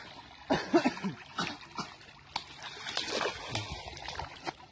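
Water splashing and sloshing as people wade and thrash through a shallow, muddy stream. The splashes come as a series of sharp slaps over a running-water hiss.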